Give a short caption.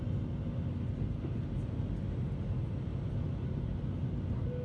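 Steady cabin noise of an Airbus A320 in flight, heard from a seat over the wing: the low, even roar of the engines and the airflow along the fuselage.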